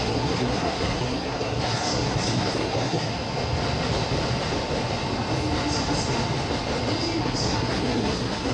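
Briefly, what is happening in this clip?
Electric train running through a station.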